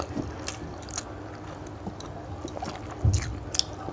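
A person eating rice and chicken curry by hand: faint wet mouth sounds and chewing, with fingers squishing rice on a steel plate. A louder smack comes just after two and a half seconds in, as a handful goes to the mouth.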